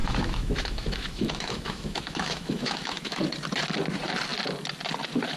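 Saddled horses shifting about: scattered light knocks, clicks and rustles of hooves and tack, with no steady rhythm.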